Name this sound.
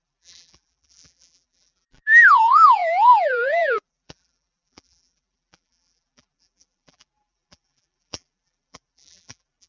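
whistle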